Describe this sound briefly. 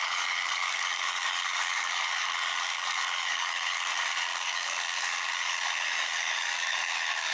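Antique farm tractor pulling a weight-transfer sled down a tractor-pull track.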